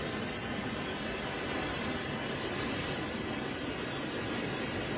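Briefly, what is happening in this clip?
Typhoon-force wind and heavy rain: a loud, steady rush of noise with no let-up, the gale buffeting the microphone.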